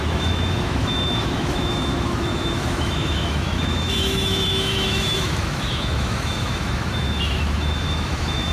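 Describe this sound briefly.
Dense mixed city traffic of motorcycles, cars, trucks and auto-rickshaws running steadily through a roundabout, with a low engine rumble throughout. Vehicle horns honk several times, and a repeating high beep runs underneath.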